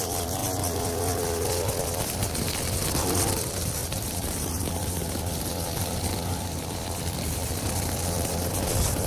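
String trimmer running steadily, its line cutting grass, with a broad hiss over a low steady hum.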